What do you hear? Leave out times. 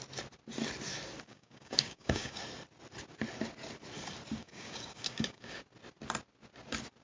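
Glitter slime being pressed, squeezed and pulled off a tabletop by hand.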